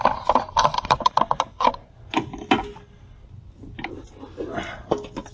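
Ridged aluminum RV step tread being wiped down by hand: a quick run of scratchy rubbing strokes for about two seconds, then scattered light clicks and taps.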